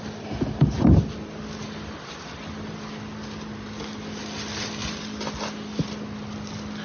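A short cluster of plastic knocks about half a second in, as flexible-plastic duck decoys are set down on a plastic kayak deck, then a single click later on. A steady low hum runs underneath.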